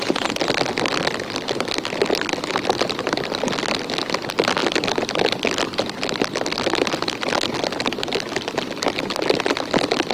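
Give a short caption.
Steady, dense crackling patter of fine drizzle drops on the trail camera's microphone housing.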